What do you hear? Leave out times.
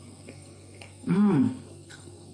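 A woman eating a spoonful of rice pudding, mostly quiet.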